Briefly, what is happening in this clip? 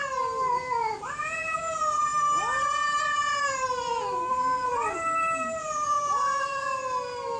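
Two cats, a black cat and a calico, caterwauling at each other in a standoff: long wavering yowls that rise and fall in pitch, one after another.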